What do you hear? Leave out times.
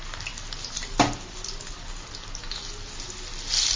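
Battered chickpeas deep-frying in hot mustard oil in a kadhai: a steady sizzle with fine crackling.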